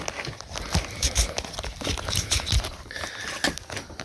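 Rummaging among tools and cords on a cluttered workbench: scattered knocks, clatters and rustles, the sharpest knock about two and a half seconds in.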